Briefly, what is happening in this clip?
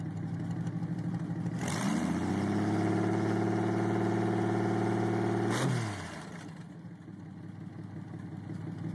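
Lincoln Zephyr flathead V12 engine in a custom motorcycle, running through short individual exhaust pipes. It idles and is revved in a few short blips.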